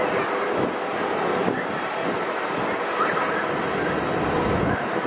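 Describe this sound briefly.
Jet airliner engines. First a China Airlines Airbus A321neo runs on the runway with a steady fan tone that slowly falls in pitch.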